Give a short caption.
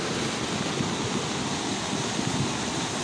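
Muddy flash-flood torrent rushing past close by, a steady heavy roar of water swollen by storm rain.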